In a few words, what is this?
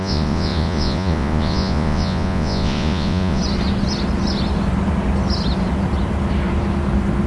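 diesel locomotive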